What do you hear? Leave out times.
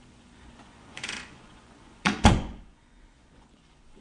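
A door being handled.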